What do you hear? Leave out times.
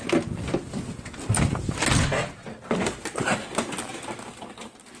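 Handling noise: a few irregular knocks and scrapes as an object with a white plastic handle is gripped and moved.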